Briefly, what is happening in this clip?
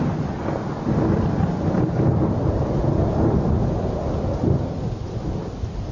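Thunder.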